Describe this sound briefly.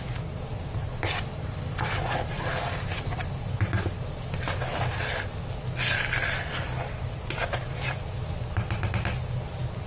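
Thick nugget dough being scraped out of a plastic bowl into a stainless steel bowl with a spatula.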